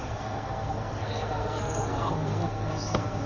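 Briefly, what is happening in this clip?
Birds chirping and calling a few times, short high notes and quick falling calls, over a steady low hum.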